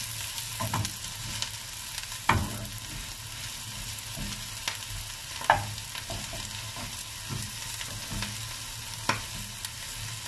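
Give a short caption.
Curly kale and onion frying in oil in a nonstick pan: a faint, steady sizzle. A wooden spoon stirs and clicks against the pan now and then.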